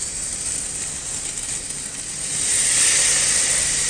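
Masala-coated chicken sizzling in a hot pan. The sizzle swells and turns hissier about two-thirds of the way in as lime juice is squeezed onto the pan.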